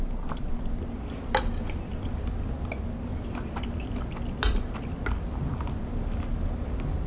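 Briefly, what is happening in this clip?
Close-up chewing and mouth sounds of a person eating a mouthful of vegetables.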